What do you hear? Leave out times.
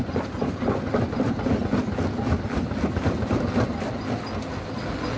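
Stone jaw crusher running, rock clattering and crushing between its jaws over a steady machine hum.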